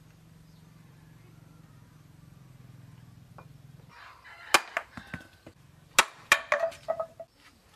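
Hand-forged axe chopping a small wooden block on a stump: several sharp cracks of the blade striking and splitting the wood in quick succession, starting about halfway through.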